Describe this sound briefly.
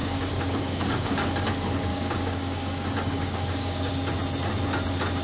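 Excavator diesel engine running steadily, heard from inside the cab.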